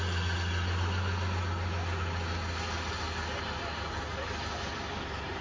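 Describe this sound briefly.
Class 52 'Western' diesel-hydraulic locomotive D1015 running on its twin Maybach V12 diesel engines with a steady drone.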